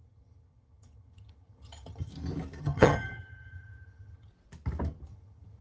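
Metal parts clanking on a wooden workbench as an electric motor is lifted off its steel mounting bracket. There is a scraping clatter, then one sharp metallic clank that rings on briefly, and then two knocks near the end.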